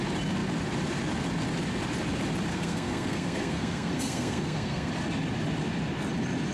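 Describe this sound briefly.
Freight train's covered hopper cars rolling past on the rails: a steady, continuous rumble of steel wheels on track.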